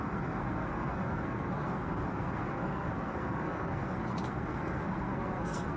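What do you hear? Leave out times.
Steady rush of Airbus A380 cabin noise in flight, deep and even.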